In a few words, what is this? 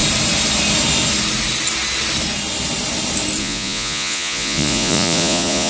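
cordless drill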